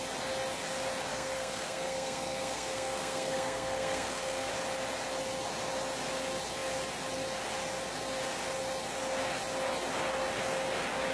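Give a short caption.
CNC router running steadily while routing wood: a constant high whine from the spindle over an even rushing noise.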